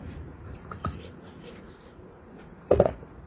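A metal pot lid being handled on a table: a faint tap about half a second in, then a short double knock about two and a half seconds in as it is set down.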